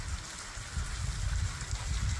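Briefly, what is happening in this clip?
Water spraying and dripping off a moss-covered tufa overhang, a steady rain-like patter of many fine drops.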